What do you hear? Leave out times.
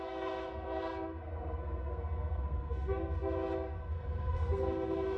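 Diesel freight locomotive sounding its air horn as it approaches.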